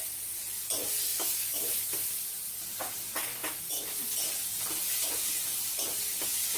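Chopped onions sizzling in hot oil in a metal kadai. A metal spatula scrapes and knocks against the pan about twice a second as they are stirred, and the sizzle picks up about half a second in.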